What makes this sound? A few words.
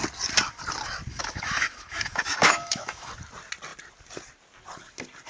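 dog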